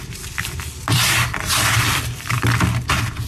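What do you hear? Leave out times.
Paradichlorobenzene mothballs crunching and crumbling as gloved hands squeeze and rub them in a bed of granular mothball powder: irregular gritty crackles and scrapes.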